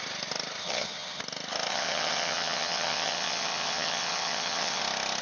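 Honda GCV190 pressure washer engine, a single-cylinder four-stroke, running with an uneven rattle. About one and a half seconds in, a loud steady hiss with a held hum comes in as the gun sprays, and it cuts off suddenly near the end.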